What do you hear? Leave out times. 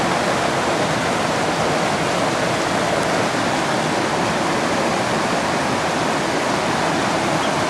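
Waterfall: a steady, even rush of falling water.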